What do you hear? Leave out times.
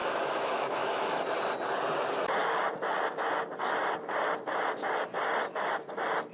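Handheld butane torch hissing steadily as its flame scorches the edges of a cut pine gear.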